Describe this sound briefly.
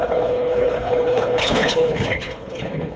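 Mobile crash barrier rolling in with a steady tone.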